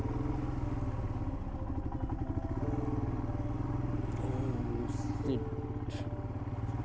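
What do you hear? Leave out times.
Motorcycle engine running at low speed while the bike is ridden over rough, uneven ground.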